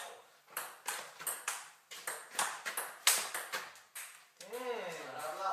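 Table tennis rally: the ball clicking back and forth off the paddles and the table, quick hits a few tenths of a second apart. A voice calls out near the end.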